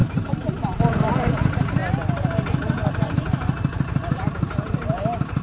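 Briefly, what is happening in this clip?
Single-cylinder diesel engine of a two-wheel 'scissor tractor' chugging steadily at an even, rapid beat while pulling a loaded passenger trailer.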